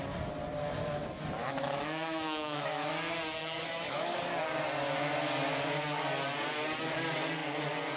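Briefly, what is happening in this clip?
A pack of 115 cc racing motorcycles running hard at high revs. Several engines overlap, their pitch rising and falling as they accelerate and pass.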